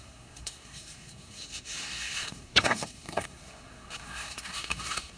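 Paper card being handled and slid over a cutting mat: soft rustling and scraping, with two sharp taps about two and a half seconds in.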